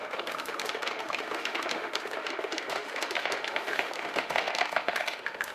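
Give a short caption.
Many glass marbles rolling down a wooden marble run, a dense patter of clicks as they strike the wooden baffles and one another.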